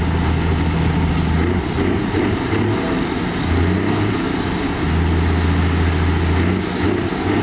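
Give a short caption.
Heavy diesel engine of earthmoving machinery running with a steady low drone that breaks off briefly several times.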